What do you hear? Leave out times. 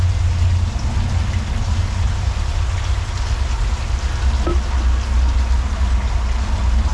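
Paintbrush working paint onto a textured stucco wall, a steady scratchy hiss over a constant low rumble.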